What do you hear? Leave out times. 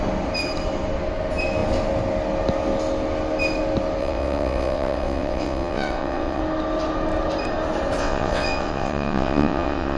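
A JNR 185 series electric multiple unit running at speed on the Tokaido Line, heard from on board: a steady rumble of wheels on rail with a continuous motor hum, and now and then faint light ticks.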